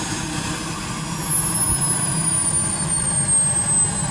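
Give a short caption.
K-210 jet turbine in a large RC F-86 Sabre running on the ground, its high whine rising and falling with throttle.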